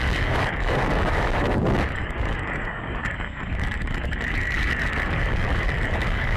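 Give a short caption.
Wind rushing over a motorcycle-mounted camera's microphone, mixed with the steady running of a BMW G 650 GS Sertao's single-cylinder engine at road speed.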